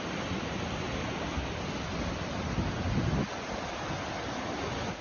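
Fast-flowing flash-flood water rushing in a steady, noisy wash, which drops away abruptly near the end.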